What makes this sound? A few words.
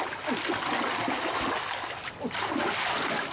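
water splashing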